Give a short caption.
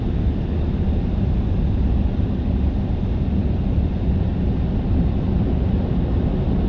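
Tammermatic T700 rollover car wash working over the car, heard from inside the cabin.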